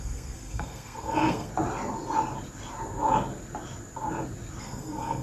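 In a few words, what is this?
spatula stirring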